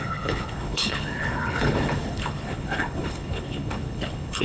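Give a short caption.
Close-miked chewing of a mouthful of well-done steak, with many short, sharp mouth clicks scattered throughout.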